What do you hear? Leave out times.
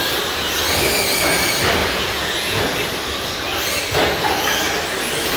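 Short course RC trucks running on the track, their motors whining as they speed up and slow down.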